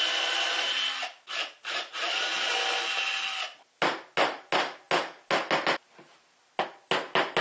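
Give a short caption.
Thin wooden dowels being cut with a hand saw.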